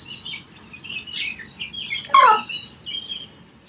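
Young hens (pullets) cheeping with many short, high chirps. One louder call falls steeply in pitch about two seconds in.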